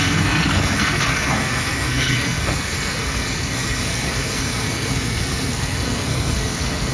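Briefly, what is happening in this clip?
Soybeans pouring from a hopper trailer's open bottom gate through a steel grate into a receiving pit: a steady rushing hiss over a low machinery rumble.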